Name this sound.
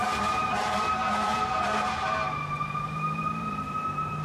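fire engine siren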